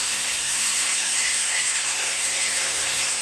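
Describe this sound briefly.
Electric angle grinder stripping rust and paint from the steel inside of an armoured recovery vehicle's hull: a steady grinding hiss over a motor whine.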